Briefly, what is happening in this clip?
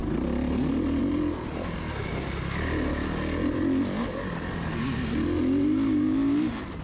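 Off-road racing engines revving hard and backing off again and again.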